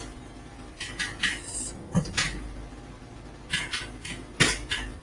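Mechanical keyboard typing: short runs of a few sharp keystroke clicks with pauses between them.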